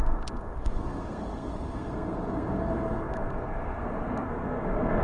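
Airbus A321neo jet on approach, its CFM LEAP-1A turbofans giving a steady rumble with a faint whine, growing clearly louder about four and a half seconds in.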